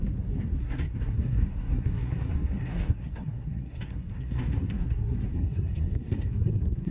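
Sany SY75C excavator's diesel engine running under working load, with scattered metallic clanks and scrapes as the bucket works the soil and rubble. The sound is briefly quieter about three seconds in.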